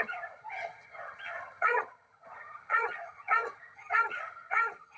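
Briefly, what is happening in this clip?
Beagle giving a string of short, high yelps, about eight spaced irregularly, as it works the fresh scent of a rabbit that has just hidden.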